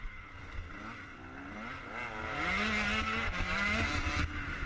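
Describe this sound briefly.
KTM 85 SX two-stroke motocross engine ridden hard on track, revs climbing and dropping again and again through gear changes and corners, with four louder bursts of full acceleration. Wind rumbles on the helmet-mounted microphone underneath.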